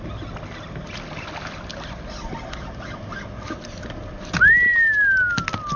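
A single loud whistled note that swoops up quickly and then slides slowly down for about a second and a half before stopping abruptly, with a few sharp clicks near its end.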